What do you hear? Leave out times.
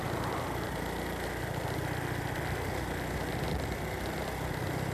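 Engine of a road vehicle running steadily while travelling along a road.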